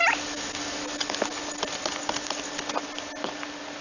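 Irregular sharp clicks and knocks of a shovel working soil and small stones while a footing hole is hand-dug. A brief high chirp comes about a quarter second in.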